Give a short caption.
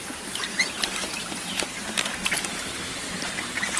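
A duck bathing in a shallow plastic tub of water, paddling and splashing in small spatters.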